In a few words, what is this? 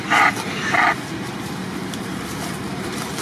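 animal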